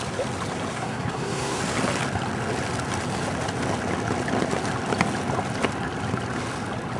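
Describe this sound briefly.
Shallow stream water trickling steadily close to the microphone, with a few brief sharp splashes.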